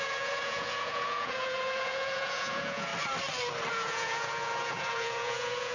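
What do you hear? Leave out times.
Formula One cars running at high revs, several engine notes overlapping.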